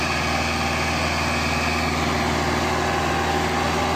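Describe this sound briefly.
Massey Ferguson 385 tractor's four-cylinder diesel engine running hard under heavy load as it pulls a loaded sugarcane trolley. Its note is steady.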